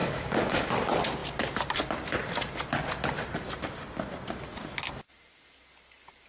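Quick, irregular footsteps on pavement, several a second, with the camera jostled by the walking. The sound cuts off abruptly to near silence about five seconds in.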